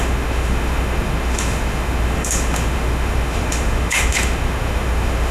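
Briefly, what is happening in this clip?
Scattered faint clicks of a computer keyboard and mouse as shortcut keys are pressed and vertices are dragged, over a faint steady low hum.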